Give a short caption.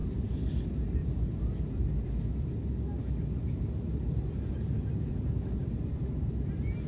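Steady cabin noise of an Embraer 190 airliner in flight, heard from a window seat inside the cabin: an even, deep rush of its two GE CF34 turbofans and the airflow over the fuselage while the aircraft is on its approach descent.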